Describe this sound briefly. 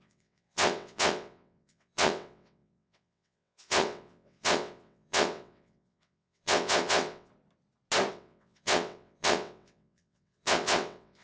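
AR-15-style carbine shots fired in quick strings of one to three, about seventeen in all, each report with a short ringing tail.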